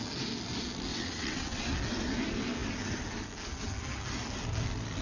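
Electric radio-controlled car driving, a steady rushing noise of motor and tyres.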